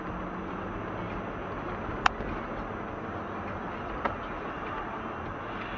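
Steady road and engine noise inside a moving car, picked up by a dashcam, with two sharp clicks about two seconds apart, the first louder.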